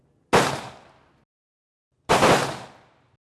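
Two single rifle shots on a firing range, about two seconds apart, each ringing out for close to a second.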